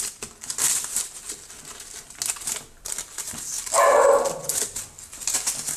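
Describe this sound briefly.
Kraft paper crinkling and rustling as hands press and adjust twisted paper strips glued over a cardboard box.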